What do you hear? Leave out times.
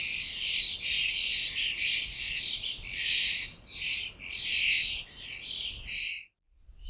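A flock of small birds chirping and chattering, many calls overlapping.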